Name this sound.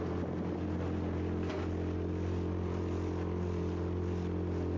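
outboard motor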